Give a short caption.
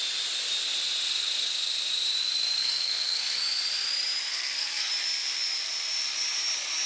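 Align T-REX 450SE v2 electric RC helicopter spooling up.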